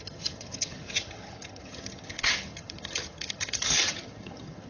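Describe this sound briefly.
Hand work on a smartphone during a screen replacement: scattered small clicks and scrapes of plastic and metal parts with crinkling, tearing-like rustles.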